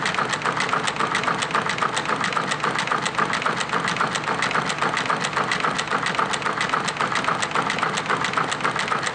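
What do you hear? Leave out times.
A 90-year-old WWII-era narrow-fabric shuttle loom running at speed, weaving webbing: a fast, even, unbroken mechanical clatter.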